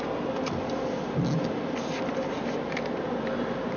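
In-bay car wash dryer blowers running steadily for the vehicle ahead, a continuous blowing drone with a held hum, heard from inside a waiting car. A few light ticks and a brief low swell about one and a half seconds in.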